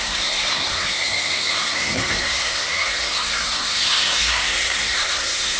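Cordless electric dog clipper running steadily with a constant hum as it shaves through a matted coat, growing a little louder and brighter about four seconds in.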